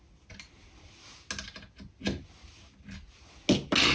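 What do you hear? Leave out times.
Small metal hand tools clicking and clinking in irregular handling on a workbench.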